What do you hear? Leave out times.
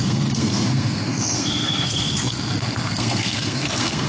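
Water sloshing and splashing as a young monkey moves through a shallow pool and climbs out.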